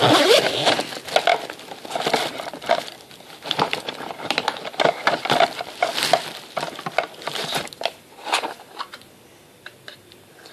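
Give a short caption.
Hands rummaging through a handbag.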